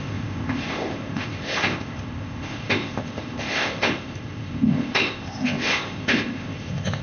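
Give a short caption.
Steel concrete-block mould being handled, its metal parts giving a dozen or so irregular clicks and knocks, over a low steady hum.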